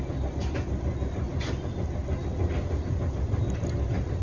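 Pot of pork adobo boiling in soy sauce on an electric coil stove: a steady low rumble with a few short clicks.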